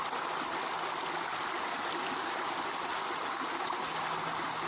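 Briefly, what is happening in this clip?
Shallow creek running over rocks: a steady, even trickling and burbling of water.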